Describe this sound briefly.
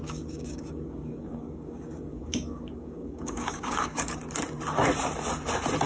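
Honeycomb kraft-paper packing wrap crinkling and rustling as a hand digs through it inside a cardboard shipping box, with small knocks of bottles and tubes.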